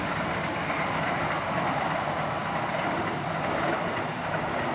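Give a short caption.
Kintetsu electric train passing along the line: a steady rumble of wheels on the rails with some clickety-clack.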